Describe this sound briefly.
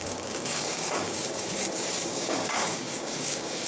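Fried rice with chopped lettuce sizzling in a hot wok while a wok ladle stirs and tosses it, with a few sharp metal knocks of the ladle against the wok.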